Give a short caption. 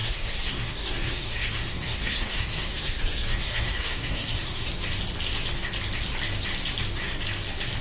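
Breadcrumbed dory fillets shallow-frying in about an inch of sunflower oil at medium heat: a steady, fine crackling sizzle of bubbling oil.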